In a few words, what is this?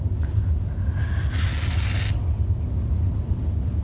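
knife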